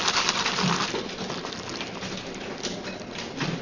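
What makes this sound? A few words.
noodles stirring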